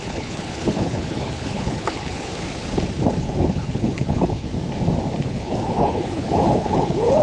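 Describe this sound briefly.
Wind buffeting the microphone of a camera carried on a moving bicycle, a low rumble with crackles, along with tyre noise on the paved path.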